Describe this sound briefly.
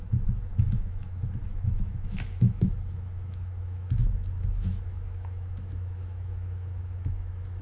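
Small scattered clicks and taps of a mini screwdriver and metal parts as screws are driven into the side plate of a Penn 320GTi levelwind fishing reel.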